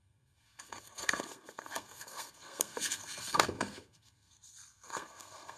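Paper and thin card rustling and crinkling as a folded card envelope is opened and sheets of paper are pulled out and handled. It starts about half a second in and is loudest over the next three seconds, with softer rustles and a sharp click near the end.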